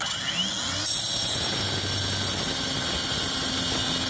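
Battery-powered Kobalt angle grinder starting up with a sudden whine, then its cut-off wheel biting into a steel nut about a second in and grinding through it with a steady, loud, hissing shriek.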